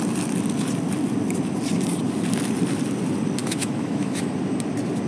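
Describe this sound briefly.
Steady rushing of a river flowing past rocks, an even low roar.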